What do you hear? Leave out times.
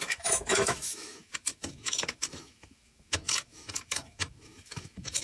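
Scattered metallic clicks and clinks of small steel parts being handled: the Allen-head hold-down studs being worked into the milling table's T-slot.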